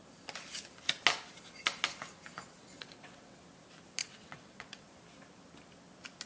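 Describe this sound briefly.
Clear plastic blister pack being handled and cut open with a small kiridashi knife.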